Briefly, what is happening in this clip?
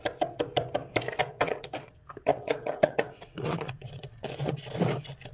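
Close-up crunching of freezer frost being bitten and chewed.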